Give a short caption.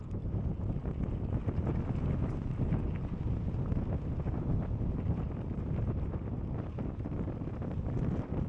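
Wind buffeting the microphone of a camera riding along on a mountain bike.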